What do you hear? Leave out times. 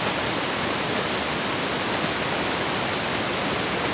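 Steady, even hiss with nothing else in it, unchanged through the picture cuts: the background noise of a film or tape transfer, not sound from the scenes.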